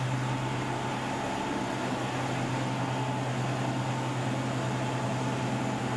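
Homemade Van de Graaff generator running: its electric motor turns the belt over the PVC and leather-covered rollers with a steady low hum, a fainter higher whine and a hiss.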